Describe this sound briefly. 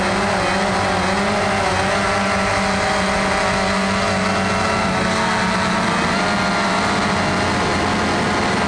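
Cheerson CX-20 quadcopter's brushless motors and propellers, heard close up from the drone's own camera.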